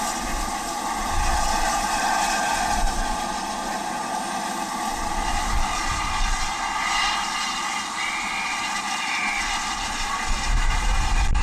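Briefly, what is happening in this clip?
LMS Black 5 steam locomotive giving a steady hiss and running sound.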